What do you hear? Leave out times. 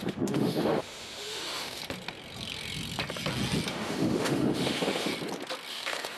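BMX bike riding on a concrete skatepark: tyres rolling and scrubbing on the concrete, with several sharp knocks and clacks from the bike hitting the ramp. Wind buffets the microphone.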